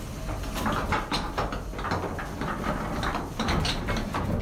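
Boat machinery running with a steady low rumble, with irregular clanks and knocks from the anchor winch and its wire cable.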